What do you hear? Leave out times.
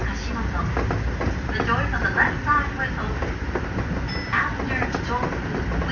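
Keio Line electric train running along the track, heard from inside the front car: a steady rumble of wheels and running gear.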